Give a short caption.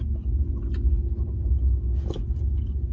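A person biting into a burger and chewing it close to the microphone, with many small wet mouth clicks over a steady low hum.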